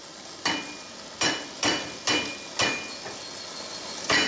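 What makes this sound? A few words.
hammer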